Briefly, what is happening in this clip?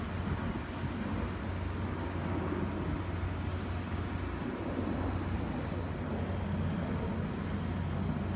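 Chengdu J-10 fighter jets' engines roaring as they fly a display overhead.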